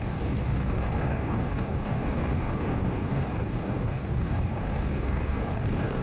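Roller coaster ride recorded on board: a loud, steady rumble of the train running along the track, with wind rushing over the camera's microphone.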